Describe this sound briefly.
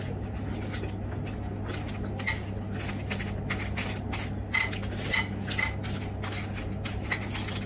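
Metal spoon scraping and picking at food inside an aluminium-foil packet.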